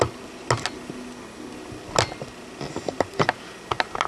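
Irregular sharp clicks and taps of a camcorder being handled and adjusted, about a dozen of them spaced unevenly, loudest about two seconds in.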